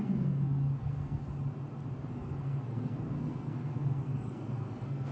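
A steady low mechanical hum with a noisy background.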